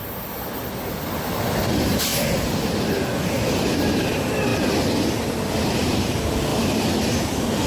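ICE high-speed electric train passing close beside the platform. Its rumble builds as it approaches, a short sharp hiss comes as the front draws level about one and a half seconds in, then a steady rush of wheels on rail with a swell about once a second as the cars go by.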